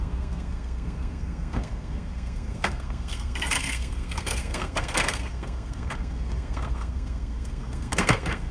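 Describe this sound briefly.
Clicks and rattles of a vending machine's pickup flap being pushed open and a boxed item pulled out.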